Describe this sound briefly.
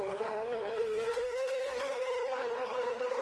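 Formula One cars' 2.4-litre V8 engines running at high revs on the circuit, more than one car at once, so that several engine notes overlap and slowly rise and fall.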